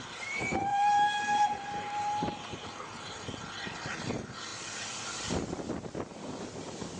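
Steam whistle giving one blast of about two seconds, a chord of several tones that rises slightly in pitch as it opens, from a steam railcar. A short burst of hiss follows about four and a half seconds in.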